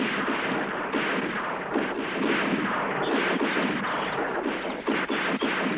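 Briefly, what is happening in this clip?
Burning dry grass.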